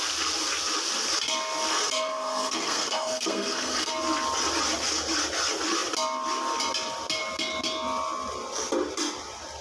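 Onion, garlic and ginger paste frying and sizzling in hot oil while being stirred in a metal pan, with scraping clicks and short ringing tones from the pan. The sizzle gets quieter about nine seconds in.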